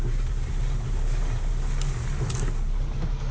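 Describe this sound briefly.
Steady, low rumble of a 4x4 driving slowly along a muddy, rutted track, its engine and tyres mixed with wind buffeting on the vehicle-mounted microphone.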